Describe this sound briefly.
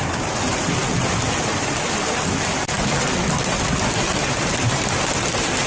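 Steady rain falling, a dense even hiss, with low rumbles coming up now and then.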